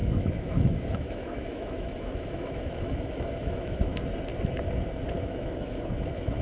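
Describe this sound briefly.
Wind buffeting the microphone of a bicycle-mounted camera over the low, steady rumble of bicycle tyres rolling on asphalt.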